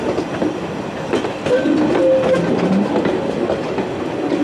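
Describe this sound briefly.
Metre-gauge passenger coaches rolling slowly past, their wheels clicking over the rail joints.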